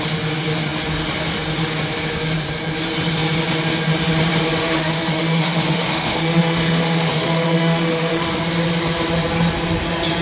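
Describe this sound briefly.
Container freight train's wagons rolling past at speed: a steady rolling rumble of steel wheels on the rails, carrying a hum of several steady tones.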